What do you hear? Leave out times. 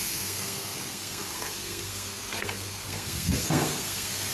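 Vegetables and fried cubes sizzling in a stainless steel pot over a gas burner, a steady frying hiss.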